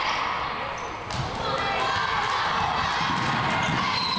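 Basketball game in a gym: the ball bounces on the hardwood floor in a run of short sharp thuds, with crowd voices and shouts throughout.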